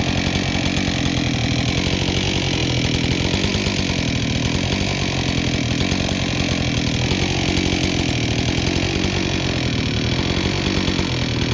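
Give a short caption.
Husqvarna 576 XP two-stroke chainsaw with a 24-inch bar running at a steady engine speed.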